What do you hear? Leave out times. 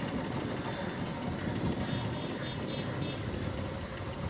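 Motor scooter engine running as it is ridden at a steady pace.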